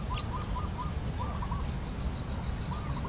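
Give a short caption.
Insects trilling steadily at a high pitch in a cricket-like chorus, the trill now smooth, now rapidly pulsed.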